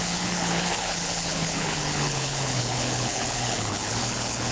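John Deere super farm pulling tractor's turbocharged diesel engine running flat out under the sled, with a loud high hiss over the engine note. Its pitch sags about two seconds in and again near the end as the sled load builds.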